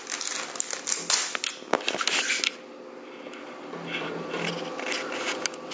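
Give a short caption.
Corrugated cardboard sheets and cut-outs being handled and slid across a table, with scraping and crackling rustles.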